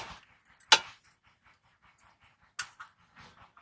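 Aluminium and steel cooking pots and plates clanking as they are handled: two sharp knocks in the first second, another a little before three seconds in, with soft scraping and rustling between.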